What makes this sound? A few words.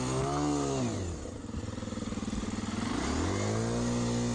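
dirt bike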